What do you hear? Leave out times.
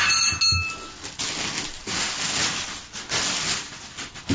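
Plastic wrapping crinkling and rustling in irregular bursts as it is pulled off flat-pack furniture parts.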